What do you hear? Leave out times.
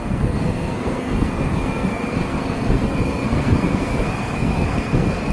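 Wind rushing over the camera microphone on a moving motorcycle.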